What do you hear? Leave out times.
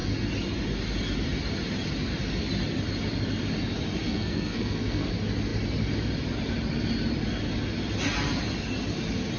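Tile glazing line conveyors running with a steady machine hum.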